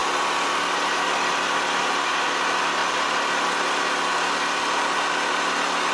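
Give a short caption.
Motorboat engine running steadily while under way.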